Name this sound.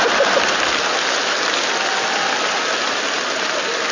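audience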